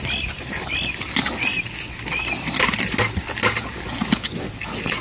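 Cattle chewing and tearing at cauliflower leaves and carrots: scattered crunches and rips, a few of them louder in the second half.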